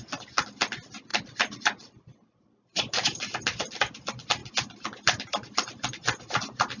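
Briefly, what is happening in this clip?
Oracle cards being shuffled by hand.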